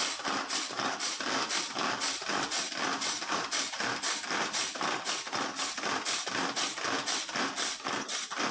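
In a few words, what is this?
food chopper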